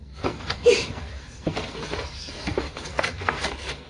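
Action figure packaging, cardboard box and plastic tray, being worked open by hand: scattered small clicks, taps and rustles, with the packaging stuck fast where it is glued to the box.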